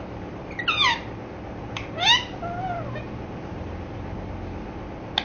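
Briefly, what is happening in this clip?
Young rose-ringed (Indian ringneck) parakeet calling.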